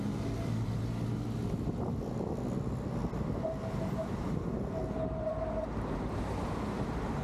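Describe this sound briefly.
Wind rushing over the microphone and road rumble from a moving electric scooter.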